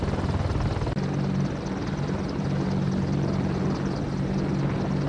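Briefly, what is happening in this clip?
AH-64 Apache helicopter running on the ground with its rotors turning: the twin turboshaft engines and rotor blades make a steady, loud drone with a high turbine whine over it.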